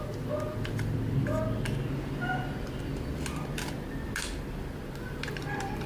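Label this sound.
utility knife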